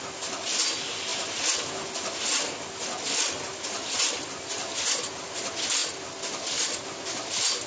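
Savema SVM 32 intermittent vertical form-fill-seal packaging machine running its bag cycle, with a short hissing burst repeating evenly about once a second.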